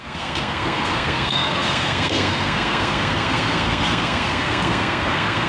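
Steady background hiss of outdoor ambience that fades in at the start, with a few faint clicks and a brief high beep about one and a half seconds in.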